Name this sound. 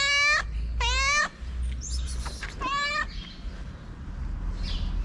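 cat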